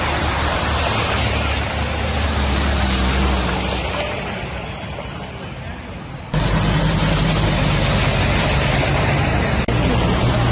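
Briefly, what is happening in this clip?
Vehicles driving through a flooded road, their engines running and tyres splashing through the water, over a steady noise of flowing water.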